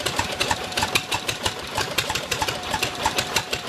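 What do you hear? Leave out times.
Antique vertical single-cylinder stationary engine running steadily, with a rapid, even clicking and a steady high whine.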